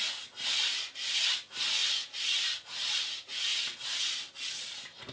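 Dark blue Unison soft pastel stick, used on its side, rubbed back and forth across toothy Pastelmat paper: a rhythmic scratchy rubbing, about two strokes a second.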